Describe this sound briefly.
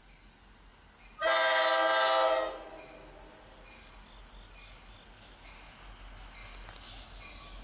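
F40 diesel locomotive's air horn sounding a chord.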